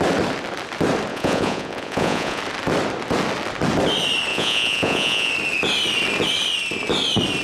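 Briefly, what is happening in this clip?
Fireworks going off in rapid succession: a dense run of bangs and crackles.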